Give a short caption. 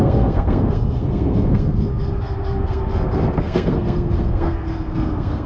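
Wind rumbling on the microphone while riding an electric bike with a QS 205 hub motor.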